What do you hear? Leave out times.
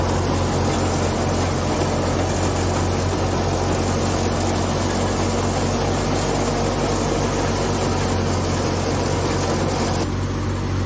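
A tractor-driven wheat thresher running at full work: a steady, heavy engine drone under the rushing whir of the threshing drum and blower.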